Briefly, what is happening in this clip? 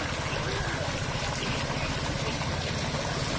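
Steady rushing of the Kamla River's floodwater flowing over a road, with a low rumble beneath it.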